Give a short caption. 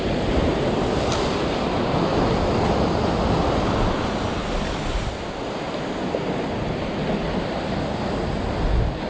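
Ocean swell surging and breaking against the rock ledge below in a steady wash of surf, with wind buffeting the microphone.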